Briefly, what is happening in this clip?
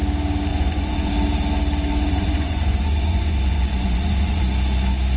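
Cessna 172's piston engine and propeller droning steadily in flight, heard inside the cockpit.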